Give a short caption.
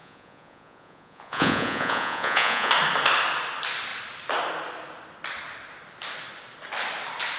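Table tennis rallies: the plastic ball clicking off the rackets and the table in quick, uneven succession.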